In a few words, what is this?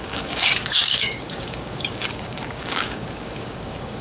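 water splashing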